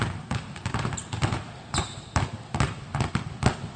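Two basketballs dribbled on a wooden court floor, sharp bounces coming about three a second in an uneven rhythm. There is a brief high squeak about halfway through.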